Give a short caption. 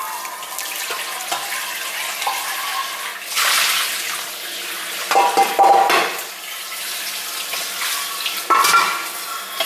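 A raw whole chicken being handled and stuffed in a stainless steel bowl: wet handling noise, with irregular knocks and clatters of the metal bowl, some leaving a short ring.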